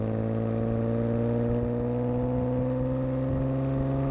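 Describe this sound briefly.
Chevrolet Camaro NPP dual-mode exhaust heard at the tailpipes under slow, increasing acceleration: the exhaust note climbs steadily in pitch and drops back at each upshift.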